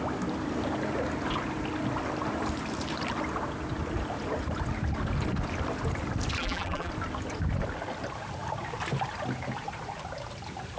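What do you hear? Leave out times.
Water trickling and splashing.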